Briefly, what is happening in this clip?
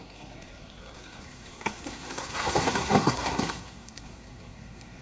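A chainsaw runs at full throttle cutting into a tree trunk.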